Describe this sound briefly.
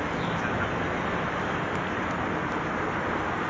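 Steady outdoor background noise, an even hiss.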